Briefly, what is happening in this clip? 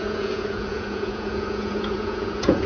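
A steady electrical hum over a faint hiss.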